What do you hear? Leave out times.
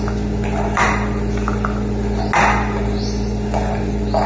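Pomegranate seeds being pushed by hand off a plate into a bowl.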